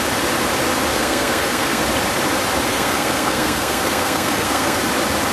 水上瀑布, 桃米里, Taiwan - waterfall
The sound of waterfall
Zoom H2n MS+XY +Spatial audio